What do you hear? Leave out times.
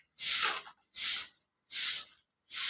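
A long-bristled grass broom sweeping a dusty hard floor.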